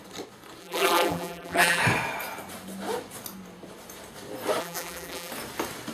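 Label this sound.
zipper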